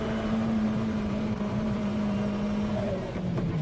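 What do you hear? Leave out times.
Onboard engine note of an open-wheel racing car driving in heavy rain: a steady high engine note that starts abruptly.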